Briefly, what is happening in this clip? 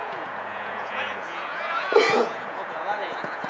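Indistinct shouts and calls from players and spectators across an open football pitch during play, a few louder calls standing out over a low background murmur.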